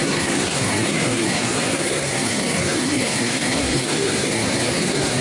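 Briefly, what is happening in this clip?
Märklin H0 model trains running on the layout: small electric motors whirring and wheels rolling along the track in a steady noise.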